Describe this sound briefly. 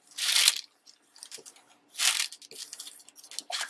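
A clothes iron pushed over a thin translucent sheet of paper laid on a printed page, the paper rustling and crinkling in several short irregular bursts as the iron melts crayon into the page's border.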